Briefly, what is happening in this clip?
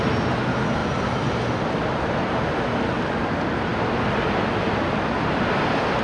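Steady city street traffic noise.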